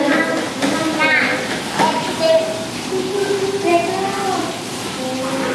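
Young children's voices chattering in a classroom, several talking at once and not as one clear speaker.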